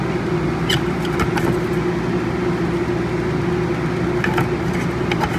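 Test button on the plastic base of an Amway E-8375 smoke alarm being pressed: a few faint ticks, then near the end three sharp plastic clicks about half a second apart, each with a short ring. The alarm's horn does not sound. A steady low hum runs underneath.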